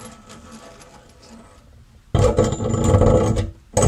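Faucet's metal supply lines rattling and scraping against the cast iron sink as they are fed down through the faucet hole: a sudden metallic clatter lasting a little over a second, then one short knock near the end.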